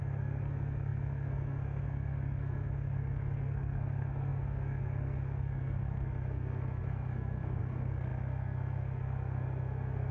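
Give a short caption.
Yamaha MX King 150's single-cylinder four-stroke engine running as the motorcycle is ridden.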